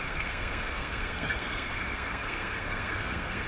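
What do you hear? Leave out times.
Steady sea-and-wind noise aboard a small fishing boat: a fluctuating low rumble of wind on the microphone over water washing against the hull, with a few faint short high chirps.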